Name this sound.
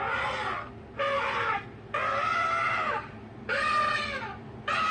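child voice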